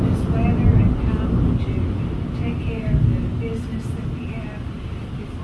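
A faint, distant voice speaking a prayer over a steady low rumble of room noise that slowly fades.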